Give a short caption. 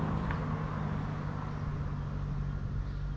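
Wind rumbling on the microphone during the ride.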